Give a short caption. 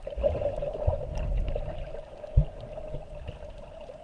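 Underwater sound picked up by an action camera while snorkeling: muffled sloshing and gurgling of water with a low rumble.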